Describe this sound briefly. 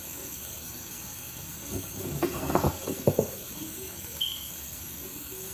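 Dishes and utensils clattering and knocking now and then at a kitchen sink, in short clusters over a steady hiss.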